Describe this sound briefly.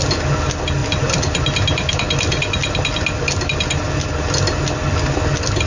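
Metal lathe running, turning down the flange of a Sturmey-Archer K hub held in a four-jaw chuck with light cuts.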